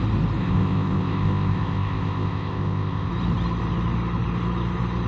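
Kubota M6040 SU tractor's four-cylinder diesel engine running at a steady pitch under load as it tills a flooded rice paddy.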